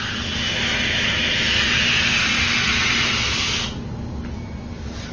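Box-mod vape fired during one long drag: a steady hiss of air drawn through the atomizer and e-liquid vaporizing on the coil. It lasts about four seconds and cuts off sharply when the fire button is released.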